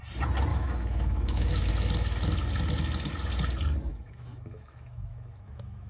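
Water running hard from a newly plumbed flick mixer tap into a stainless steel sink, starting just after the beginning and shut off about four seconds in. This is the first test of the tap on pump pressure.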